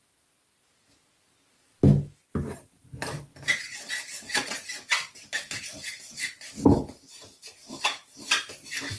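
A utensil stirring milk into scone dough in a ceramic mixing bowl, scraping and clicking against the bowl in quick irregular strokes. Two loud knocks stand out, about one and a half seconds in and about six and a half seconds in.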